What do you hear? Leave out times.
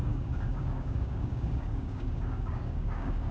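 Isuzu Cubic (KC-LV380L) bus's V8 diesel engine running under way.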